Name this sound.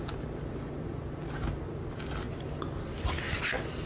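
plastic bricks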